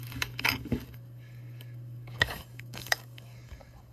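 Small hard parts and a plastic packaging bag being handled: a few sharp clicks and light plastic rustling, the clicks loudest a little past halfway, over a steady low hum.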